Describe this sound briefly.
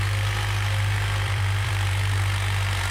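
Farm tractor's diesel engine running steadily while it pulls a plow through the soil: a continuous low drone with no change in speed.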